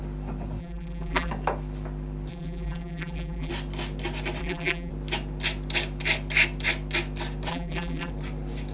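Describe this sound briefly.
A hand file rasping over a carved wooden dog's head in short, uneven strokes, with a few louder strokes now and then. A steady low hum runs underneath.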